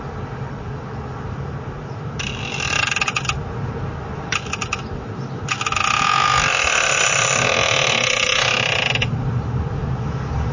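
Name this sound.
mechanism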